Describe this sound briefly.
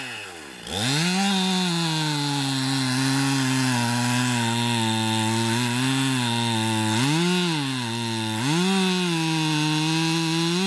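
Stihl MS261C 50cc two-stroke chainsaw at high revs, cutting through a thick log. The engine note dips again and again as the chain loads up in the wood.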